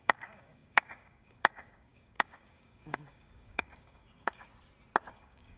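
Sharp clicks at a steady beat, about three every two seconds.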